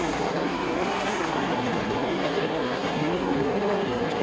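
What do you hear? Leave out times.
Moscow Metro train running in the station, a loud steady rumble of wheels on rail with faint high squeals now and then.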